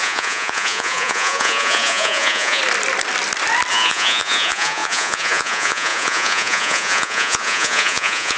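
Audience applauding, steady dense clapping, with a few voices calling out over it.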